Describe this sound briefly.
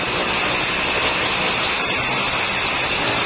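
Sport motorcycle engine at track speed, its pitch rising and falling as it accelerates and slows through corners, under heavy wind rush on an onboard microphone.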